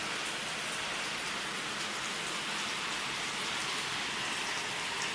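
Steady, even hiss and hum of machinery running on a puffed corn snack (Kurkure) production line.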